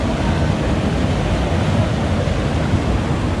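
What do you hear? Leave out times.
Mountain stream water rushing over boulders in a small cascade into a rock pool, a steady loud rush close to the microphone.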